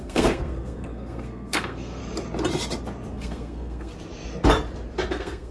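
A few separate soft knocks and clicks of household handling in a kitchen, such as a cupboard or refrigerator door and items being moved, over a faint steady hum.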